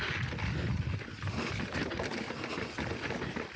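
Mountain bike rolling down a rocky dirt trail: tyre and wind rumble with scattered knocks and rattles as the bike goes over rocks, one sharper knock about halfway through.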